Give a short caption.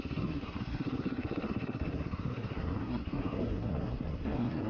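Dirt bike engine running steadily as the bike rides down a rough, rocky trail, with occasional knocks from the ground.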